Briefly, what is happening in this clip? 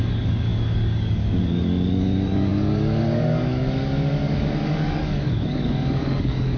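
Triumph Daytona 675 three-cylinder sport-bike engine running hard. Its pitch climbs in three long rises and drops back between them as it accelerates and shifts.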